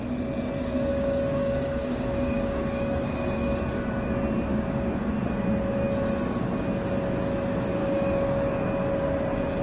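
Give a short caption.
485-series 'Hana' electric train pulling slowly out of the station, its running noise building gradually, with a steady mid-pitched hum throughout.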